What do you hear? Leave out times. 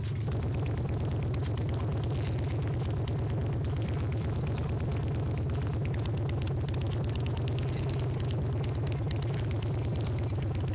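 A 2007 Harley-Davidson Night Train's V-twin running steadily through Vance & Hines Big Radius pipes with the baffles removed, very loud, with a deep exhaust note.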